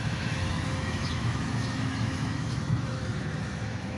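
Steady low rumble of a running engine, with a constant faint hum. A few faint bird chirps sound over it.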